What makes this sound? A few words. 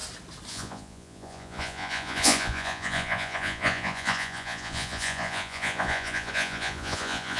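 dog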